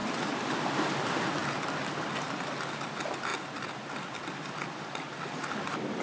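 Wooden stick pounding and grinding chopped chilies in a coconut-shell bowl, giving irregular soft knocks and clicks, over a steady rushing background noise.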